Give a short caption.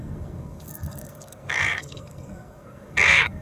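Thunder rumbling.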